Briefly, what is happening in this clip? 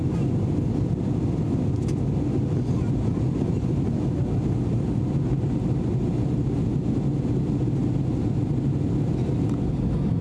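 Steady low rumble of noise in an Airbus A321-200's cabin, from its engines and air rushing past, heard from an economy seat.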